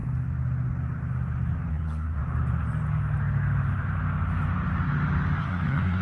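A steady low engine hum, shifting slightly in pitch about two and a half seconds in.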